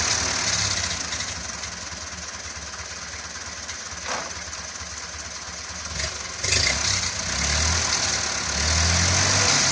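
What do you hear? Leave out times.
1951 Ford 8N tractor's four-cylinder flathead petrol engine idling steadily.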